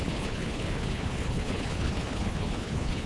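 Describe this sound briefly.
Steady stereo orange noise, an even rushing hiss that is heaviest in the bass and thins out toward the treble, unchanging throughout.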